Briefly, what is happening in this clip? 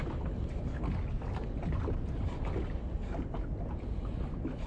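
Wind buffeting the microphone over small waves slapping and lapping against a fishing boat's hull, with irregular knocks and splashes.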